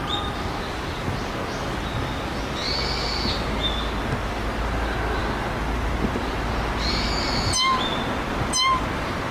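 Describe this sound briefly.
A cat meowing.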